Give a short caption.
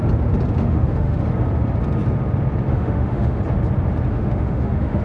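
Truck engine and road noise heard from inside the cab while driving.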